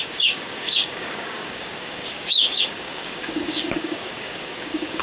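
Outdoor nature sounds: short high bird chirps every second or so, and a buzzing insect twice in the second half, with a single click between the two buzzes.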